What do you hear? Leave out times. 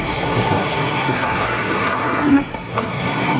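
Challenge EH3A three-head paper drill running steadily with its electric motors humming. Several times the pitch swoops briefly downward as the hollow drill bits are driven through the paper stack.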